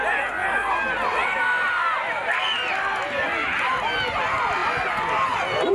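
Football crowd and sideline voices shouting and cheering over one another, many people at once.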